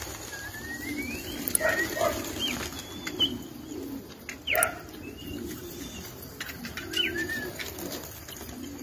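A flock of domestic pigeons in flight, with wings flapping and pigeons cooing, and several short rising whistles.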